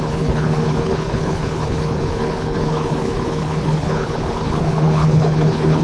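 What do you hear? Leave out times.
A small open river boat's motor runs steadily under way, an even drone with a constant hum.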